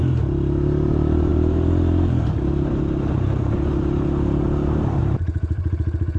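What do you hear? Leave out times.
Honda CRF150F's single-cylinder four-stroke engine running as the bike is ridden along a gravel track, the revs rising and falling with the throttle.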